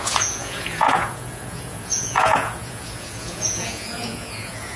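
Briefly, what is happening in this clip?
Forest wildlife ambience.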